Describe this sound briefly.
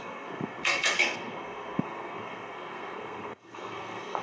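Metal spoon scraping and clinking against a stainless steel pot as salt is stirred into water.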